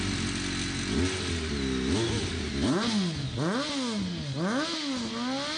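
BMW K1300S inline-four engine through an Akrapovic slip-on exhaust, idling and then revved in repeated throttle blips. The pitch climbs and drops about once a second in the second half.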